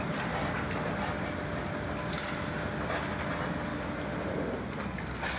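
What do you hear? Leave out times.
Hitachi 250 long-front demolition excavator working, its engine running under clattering crashes of masonry and debris as the building is torn down.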